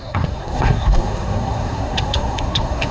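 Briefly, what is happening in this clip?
A quick run of knocks and thuds.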